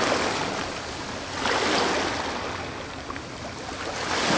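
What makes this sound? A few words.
ocean waves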